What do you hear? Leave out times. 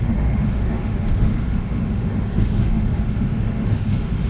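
Running noise of a moving passenger train heard from inside the carriage: a steady low rumble and rattle.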